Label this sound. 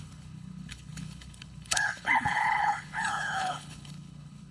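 rooster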